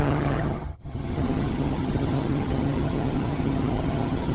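Steady running hum inside a B2-class tram, with a low drone under an even noise; the sound drops out briefly about a second in, then carries on unchanged.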